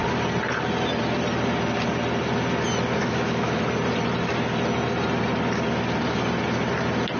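A boat's engine running steadily, a low even drone under the noise of wind and water on an open deck, cutting in abruptly. A couple of faint clicks sound over it.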